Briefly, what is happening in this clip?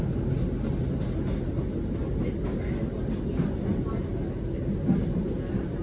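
Inside a passenger train carriage: the steady rumble of the train running on the rails.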